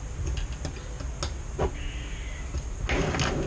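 Scattered small clicks and taps of hardware being tightened and 3D-printed plastic parts being handled on a desk, with two sharper clicks about two and a half seconds in.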